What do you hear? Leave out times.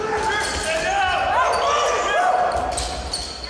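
Live sound of an indoor basketball game: many crowd voices calling and shouting over a basketball bouncing on the court, echoing in a large hall.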